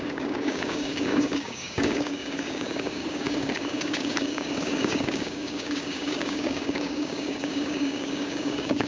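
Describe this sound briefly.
Mountain bike riding fast down a dirt woodland trail: a steady tyre hum on the hardpack, broken by frequent clicks and clatters as the bike rattles over bumps.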